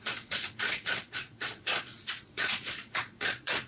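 A deck of oracle cards being shuffled by hand: a faint, quick run of card slaps and flicks, about four a second, that stops just before the end.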